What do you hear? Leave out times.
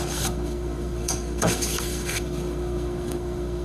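Handling noise from an Everyman Grafton metal mechanical pencil turned in the fingers.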